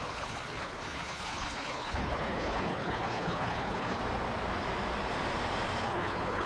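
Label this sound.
road traffic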